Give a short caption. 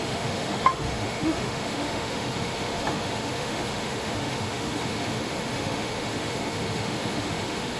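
Band sawmill running with a steady, even whirring hiss.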